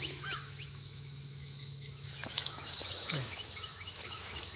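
Steady high-pitched insect drone, with a few short, scattered bird chirps over it.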